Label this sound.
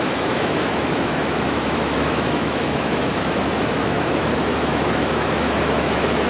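ocean surf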